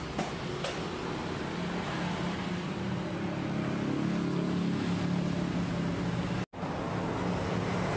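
Steady din with a low, engine-like hum, typical of motor traffic, that breaks off for an instant about two-thirds of the way through.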